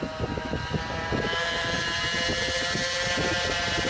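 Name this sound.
scooter engine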